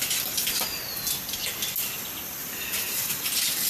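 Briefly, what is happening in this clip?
Cooking over an open wood fire: scattered light clicks, ticks and scrapes from the fire and a metal pot being stirred, with a few short high chirps.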